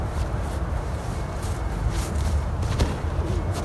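Footsteps and scuffs on grass during a disc golfer's run-up and backhand throw: a few short soft thuds, the strongest about three seconds in, over a steady low rumble.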